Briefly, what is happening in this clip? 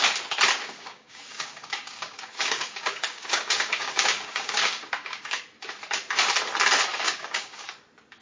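Crinkly plastic food packet rustling and crackling in irregular bursts as it is handled and cut open with scissors.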